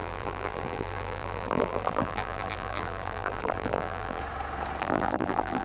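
Mitsubishi Pajero crawling slowly down loose rock with its engine ticking over at low speed. Stones crack and crunch under the tyres, in clusters about one and a half seconds in and again near the end.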